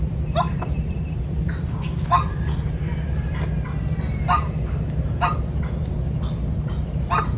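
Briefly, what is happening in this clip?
Chickens clucking.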